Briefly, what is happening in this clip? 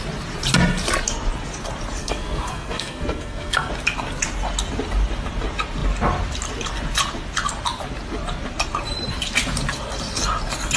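Wet mouth sounds of a person eating octopus in chili sauce: irregular sticky smacks, squelches and clicks.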